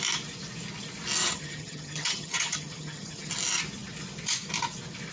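Kitchen knife chopping a red onion on a glass cutting board: about eight irregular, sharp taps of the blade on the board, over a steady low hum.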